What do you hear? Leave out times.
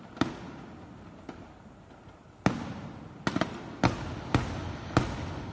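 Aerial firework shells bursting: a string of sharp bangs, some in quick clusters of two or three, each trailing off in a rumble.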